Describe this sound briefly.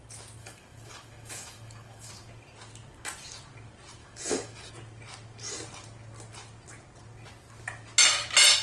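Knife and fork clinking and scraping on a plate as a steak is cut and eaten, in scattered light clicks.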